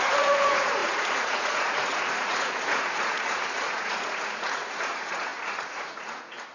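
Audience applause, steady clapping that fades out over the last couple of seconds and stops.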